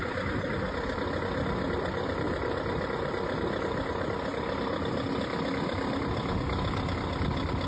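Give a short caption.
A large truck engine runs steadily.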